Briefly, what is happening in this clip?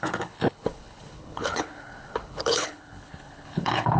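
Irregular light metallic clinks and knocks, seven or eight in all, as metal parts of a hermetic refrigerator compressor are handled inside its open lower shell.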